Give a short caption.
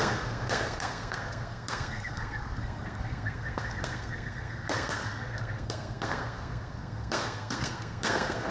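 Street clash between riot police and protesters: a string of about a dozen loud bangs, several coming in quick runs, over steady street noise.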